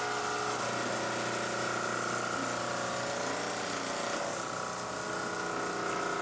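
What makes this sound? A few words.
espresso machine pump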